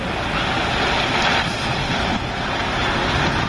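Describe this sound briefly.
Steady rushing noise of wind buffeting the microphone outdoors, with a few faint clicks.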